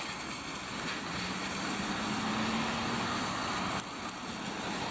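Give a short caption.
City road traffic on wet asphalt: lorries and cars driving past, with engine noise under a steady hiss of tyres on the wet road.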